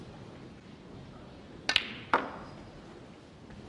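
Snooker shot potting the blue: a sharp double click about two seconds in, as the cue tip strikes the cue ball and the cue ball hits the blue, then another click a moment later. A hushed arena murmur lies underneath.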